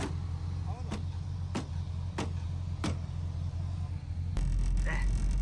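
A Jeep engine idling steadily with the hood open, its serpentine belt no longer chirping after being dressed with a home remedy; a sharp click sounds about every two-thirds of a second. Near the end a louder, deeper rumble of a vehicle driving takes over.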